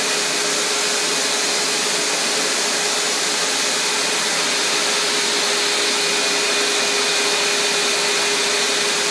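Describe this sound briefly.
Vacuum cleaner running steadily: an even rushing noise at a constant level, with a steady hum and a faint high whine in it.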